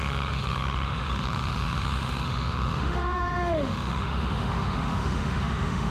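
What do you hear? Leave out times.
ATV engines revving hard in deep mud, pitch climbing and falling in repeated surges.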